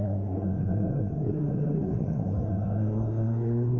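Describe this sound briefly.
Sport motorcycle engine at track speed, heard from a camera on the bike: the engine note climbs and falls with the throttle through the lap.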